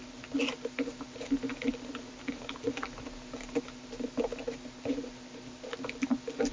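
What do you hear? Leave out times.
Round wood-grain tiles of a hand-made hexagonal sliding puzzle pushed and slid around by fingers in their cardboard frame.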